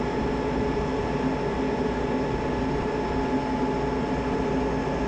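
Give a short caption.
Monarch 10EE lathe running steadily, its spindle turning a steel bar while the carriage slowly power-feeds the tool through a light finishing cut. It is an even hum with several constant tones, unchanged throughout.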